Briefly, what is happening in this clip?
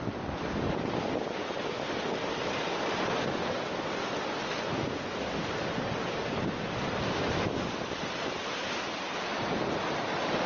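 Mediterranean surf breaking and washing over shoreline rocks, with wind buffeting the microphone.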